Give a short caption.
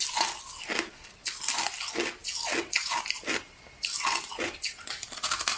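Hard ice being bitten and chewed from a slab of frozen crushed ice.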